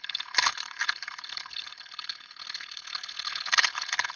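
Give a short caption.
Husqvarna Viking Designer Topaz 50 embroidery machine stitching lettering into nylon webbing: a light mechanical rattle of needle strokes with irregular louder clicks.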